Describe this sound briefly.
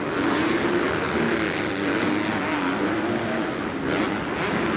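Supercross dirt bike engines racing around the track, rising and falling in pitch again and again as the riders open and close the throttle over the jumps.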